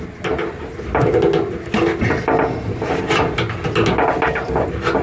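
Nylon zip tie being pulled tight around a furnace blower-motor capacitor, with irregular clicks and knocks as the capacitor is handled against its sheet-metal bracket; the sharpest knock comes about four seconds in.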